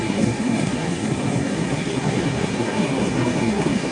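Passenger train running along the broad-gauge track, heard from aboard a coach: the steady running noise of the wheels on the rails.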